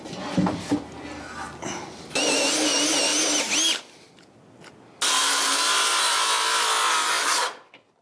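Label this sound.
power drill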